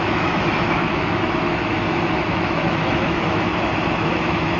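Bucket truck's engine running steadily, a constant hum with a few held low tones.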